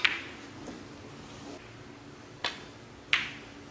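Snooker balls clicking: a pair of sharp, ringing clicks right at the start, then two more single clicks near the end, as a shot is played and the balls strike each other.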